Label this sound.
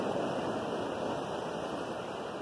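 surf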